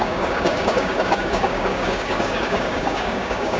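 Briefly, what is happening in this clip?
Narrow-gauge passenger train rolling steadily along the track, heard from an open-sided car: a continuous rumble of steel wheels on rail with quick, irregular clicking and clattering.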